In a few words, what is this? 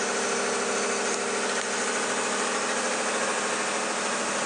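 boat engine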